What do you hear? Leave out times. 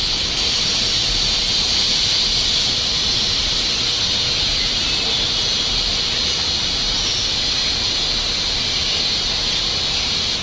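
Forest ambience.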